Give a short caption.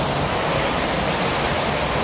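Cave waterfall running high after heavy rain, a steady rush of water pouring over a rock ledge into a pool.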